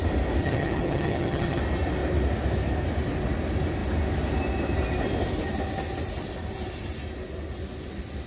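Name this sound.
freight train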